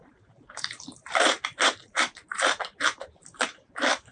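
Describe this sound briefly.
Close-up eating sounds of spicy duck curry and rice eaten by hand: chewing with crisp crunching clicks as pieces of duck are bitten.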